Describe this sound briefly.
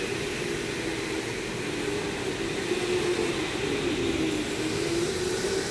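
Electric go-karts running round an indoor track: a steady motor whine that wavers in pitch as the karts speed up and slow down.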